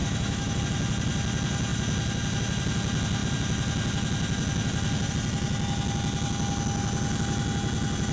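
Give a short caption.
CH-47 Chinook helicopter heard from inside its cabin in flight: a steady rumble with a high whine held on one pitch over it.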